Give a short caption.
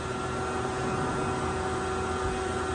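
Vacuum pump running steadily, a hum with a few steady tones, as it evacuates a car's AC system down to deep vacuum, around 680 microns.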